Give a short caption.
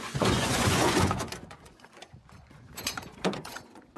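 Clattering and scraping of scrap being loaded into a pickup truck bed.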